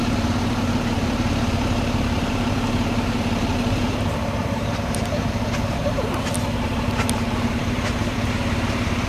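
Tow vehicle's engine running at low speed, a steady low hum heard from inside the cab, with a few faint ticks in the second half.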